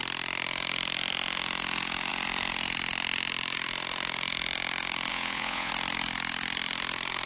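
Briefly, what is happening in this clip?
Ryobi cordless impact wrench hammering steadily without a break, screwing a double-disc, 30-inch mobile home ground anchor down into gravel through an adapter.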